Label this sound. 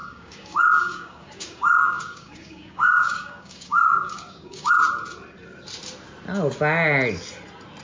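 bird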